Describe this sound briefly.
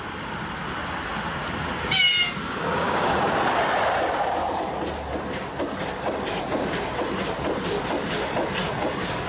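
EP20 dual-current electric locomotive hauling the Strizh Talgo express approaching with a steady low hum that grows louder.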